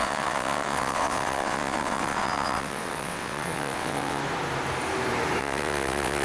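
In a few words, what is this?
bus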